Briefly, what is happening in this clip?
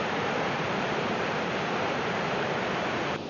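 White River Falls, a large waterfall, pouring: a loud, steady, even rush of falling water.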